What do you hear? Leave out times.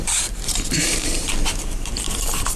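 Small white plastic radiator-valve adapters and the thermostat's metal thread being handled, screwed and set down: irregular light clicks and rustling.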